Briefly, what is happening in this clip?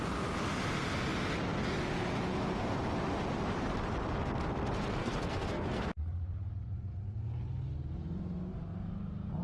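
A manual-transmission V8 at full throttle in a highway roll race, its note climbing through the gears under heavy wind rush.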